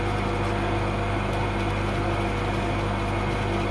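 A steady low hum with overtones, holding even throughout.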